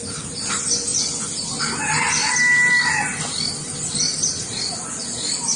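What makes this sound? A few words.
rooster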